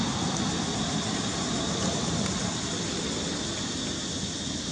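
Steady outdoor background noise: a low rumble with a steady high-pitched hum over it, easing slightly near the end.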